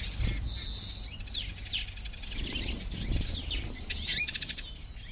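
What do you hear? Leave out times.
Flock of Eurasian siskins twittering and chirping at seed feeders, with wings fluttering as birds land and take off.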